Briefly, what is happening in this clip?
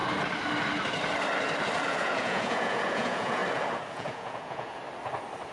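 A JR Central electric commuter train passes over a level crossing, its wheels clattering over the rail joints.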